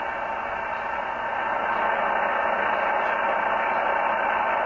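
Static hissing from the speaker of a National NCX-3 vacuum-tube transceiver's receiver tuned on AM, with no station coming through. The hiss gets a little louder about two seconds in and cuts off suddenly near the end.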